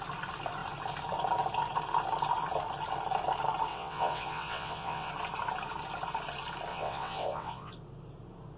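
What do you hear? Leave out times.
Homevacious chrome waterfall bathroom faucet running, a wide sheet of water pouring into a ceramic sink basin.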